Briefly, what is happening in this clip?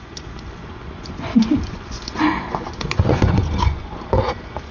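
Close handling noise from a disposable-gloved hand stroking kittens right at the microphone.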